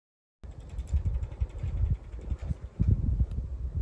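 Low, gusting rumble of wind buffeting the microphone, starting about half a second in after a moment of dead silence.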